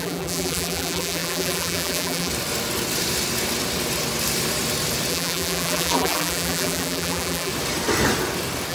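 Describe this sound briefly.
Food sizzling in a hot pan: a steady hiss that swells and fades, with a few small pops and knocks.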